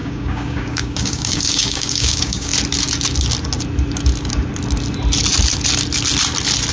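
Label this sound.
card pack wrapper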